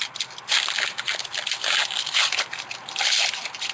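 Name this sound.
card pack wrapper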